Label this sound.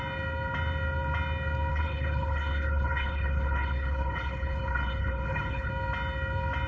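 level crossing bell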